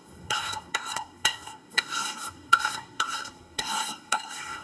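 Metal spoon scraping and knocking against a small metal saucepan as thick garlic sauce is scraped out of it into a frying pan. About two short strokes a second, each leaving a brief metallic ring.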